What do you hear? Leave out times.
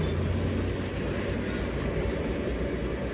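Steady low road and engine rumble inside a Daihatsu Terios's cabin as it drives along in traffic.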